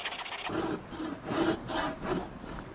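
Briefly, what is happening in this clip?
Hand saw cutting a dry, dead stick.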